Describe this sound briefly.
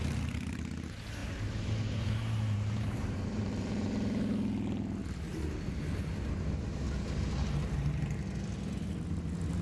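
A column of motorcycles, a trike and cruiser-style bikes, riding past one after another, their engines rising and falling in pitch as each goes by.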